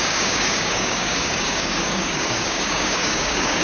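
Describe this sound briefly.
Steady rushing noise of vehicles moving through fast-flowing floodwater on a road.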